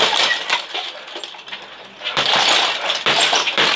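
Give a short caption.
Flurries of punches landing on a chain-hung heavy punching bag, each burst a rapid run of thuds with the bag's suspension chains jangling, separated by short pauses.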